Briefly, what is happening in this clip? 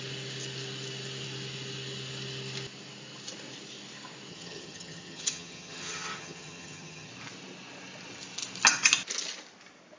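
Kitchen knife slicing green onion and chili peppers on a cutting board: quick rhythmic knife taps in three runs, the last run slower.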